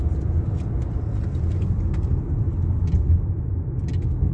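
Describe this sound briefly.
Steady low rumble of a car's engine and tyres heard from inside the cabin while driving.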